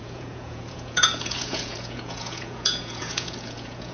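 Metal fork clinking against a bowl of noodles, three short sharp clinks about a second and a half apart.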